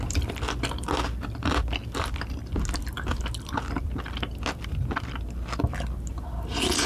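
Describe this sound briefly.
Close-miked eating: chewing and crunching mouthfuls of curry with cabbage, with short clicks of a spoon on the plate.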